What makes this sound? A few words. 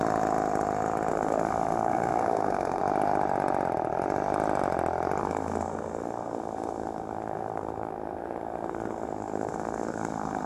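chainsaw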